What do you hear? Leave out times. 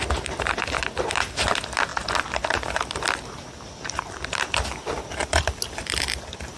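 A dog crunching dry kibble from a paper bowl, in quick runs of bites separated by quieter pauses.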